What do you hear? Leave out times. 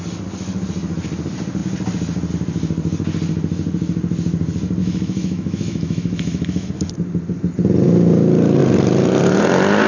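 Sport motorcycle fitted with a LeoVince aftermarket exhaust, its engine revving and changing pitch as it rides up and down.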